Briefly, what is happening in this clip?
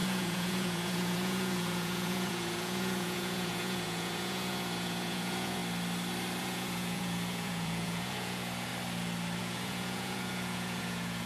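Dingo mini tractor's engine running at a steady speed while it drives a rotavator through the poultry-house floor litter.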